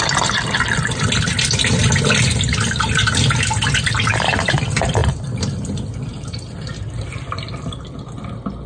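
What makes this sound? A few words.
running water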